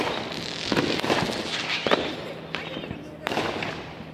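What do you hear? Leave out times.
Aerial fireworks bursting overhead: a dense, irregular run of crackling pops.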